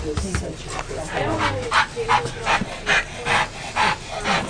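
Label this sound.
dog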